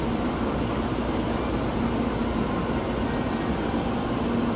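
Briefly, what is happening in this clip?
A Tokaido Shinkansen train standing at the platform: a steady low hum over an even rushing noise, with no change in pitch or level.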